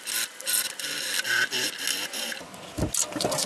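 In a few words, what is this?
sandpaper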